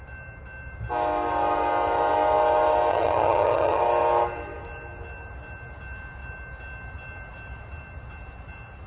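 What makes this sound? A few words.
train horn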